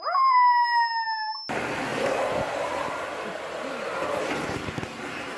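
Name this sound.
dog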